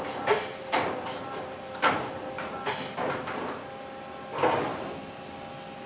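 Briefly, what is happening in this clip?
Horizontal machining center's automatic tool changer loading the Renishaw spindle probe: a series of clunks and sliding sounds as the arm swings the tool into the spindle and the changer door slides shut, over a steady machine hum.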